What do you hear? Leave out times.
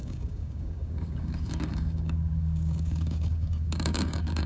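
Pointed metal calligraphy nib scratching faintly across paper in a few slow pen strokes, over a steady low hum.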